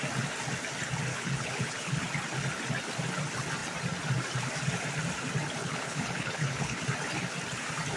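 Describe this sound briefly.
Small rocky creek pouring steadily over a low cascade between rocks, a continuous rush of running water.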